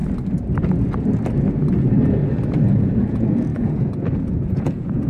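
Ford F-150 pickup with a snowplow pushing snow along a driveway, heard from inside the cab: a steady low rumble with scattered sharp knocks and rattles.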